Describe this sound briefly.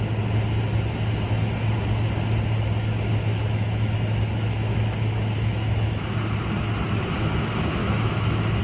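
Steady drone of a sightseeing aircraft heard from inside the cabin: a strong low hum over loud rushing noise.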